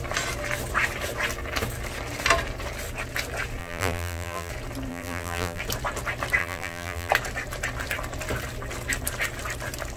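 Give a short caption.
Collard greens in their cooking liquid being stirred and turned in a simmering pan with a plastic utensil.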